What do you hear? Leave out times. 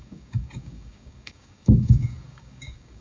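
Aluminium beer can handled on a table, with sharp clicks and one loud knock as it is set down.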